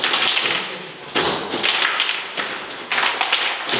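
Foosball game: the ball and the plastic players on the rods clacking against each other in several quick, irregular bursts of knocks.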